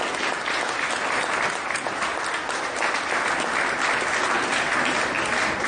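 Audience of schoolchildren applauding, dense steady clapping throughout.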